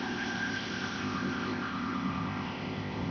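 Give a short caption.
Red S-Bahn RheinNeckar electric multiple unit rolling past along the platform: a steady running noise with a low hum and faint high whining tones.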